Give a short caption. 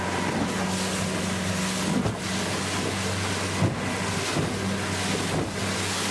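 Motorboat engine running steadily, heard from on board, with water rushing past and wind on the microphone; a few short knocks stand out here and there.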